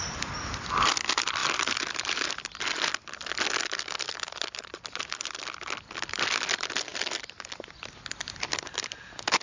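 Knife slicing through a block of bacon on a cutting board, then crinkling and clicking of a plastic sausage packet being handled and cut open with a folding knife.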